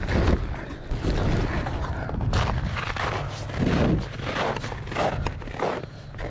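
Nylon fabric of a pop-up ice-fishing tent rustling as it is handled and pulled during setup, with repeated thumps and handling knocks against the microphone.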